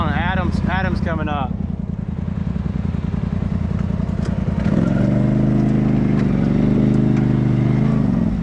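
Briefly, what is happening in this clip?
Polaris RZR side-by-side engine running at low speed while crawling a rocky trail.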